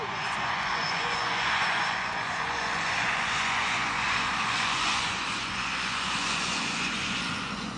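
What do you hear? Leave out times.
A propeller airplane's engine passing overhead.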